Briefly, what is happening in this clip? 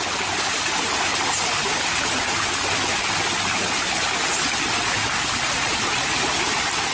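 Steady rain falling: an even, unbroken hiss with a few faint drop ticks now and then.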